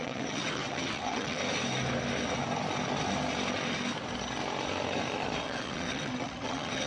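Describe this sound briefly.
Electric hand mixer running at medium speed, its beaters whisking in a bowl.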